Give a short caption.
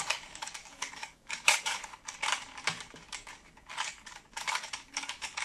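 Plastic 3x3 Rubik's cube being turned quickly by hand.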